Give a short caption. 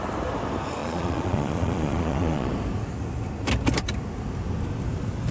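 A vehicle running steadily, heard from inside the cab.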